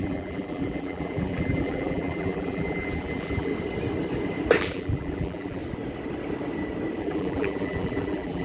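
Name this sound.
train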